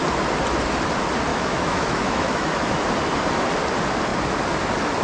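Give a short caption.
River water flowing steadily over stones: an even, unbroken rushing hiss of current.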